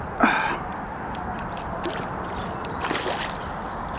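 A hooked trout splashing at the surface close to the bank: a short splash about half a second in and a weaker one around three seconds in. Light clicks sound over a steady background hiss.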